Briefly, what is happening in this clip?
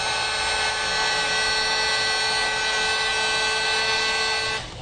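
Electric heat gun running, a steady fan whine over rushing air, as it shrinks heat-shrink tubing on a wire's crimp connector.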